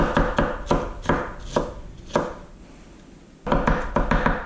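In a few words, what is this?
knife chopping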